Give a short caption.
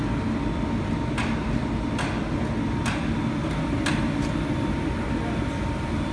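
MANN+HUMMEL ScandMist 200D oil mist separator running: a steady fan hum with a clear low tone and fainter higher tones.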